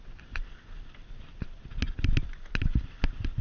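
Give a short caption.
Mountain bike riding down a rough grassy singletrack: a fast run of rattles and knocks from the bike and tyres over bumps.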